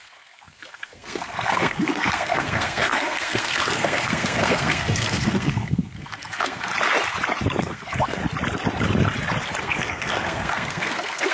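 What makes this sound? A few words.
water splash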